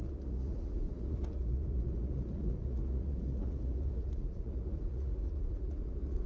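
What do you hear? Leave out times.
Vehicle driving at a steady pace, a continuous low rumble of engine and tyre noise heard from on board.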